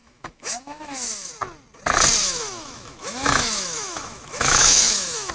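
Cordless drill-driver running in about five short bursts, the motor's pitch rising and then falling each time, as it drives in the screws that hold down a laptop's heatsink.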